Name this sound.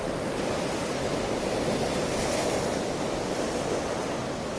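ocean waves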